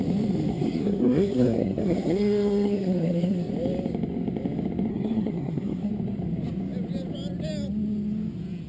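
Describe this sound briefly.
Dirt bike engine heard from a helmet-mounted camera, revving up and down hard through the gears.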